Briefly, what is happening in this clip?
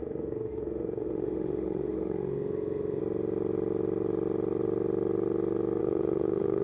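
Triumph Thruxton RS parallel-twin engine through a Weslake exhaust while riding.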